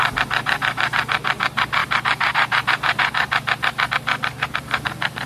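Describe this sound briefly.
Spirit-box (ghost box) sweep played through a phone.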